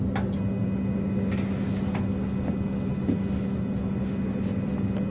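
Steady low hum of a running Hyrel 3D printer, its print heads heated, with a few faint clicks.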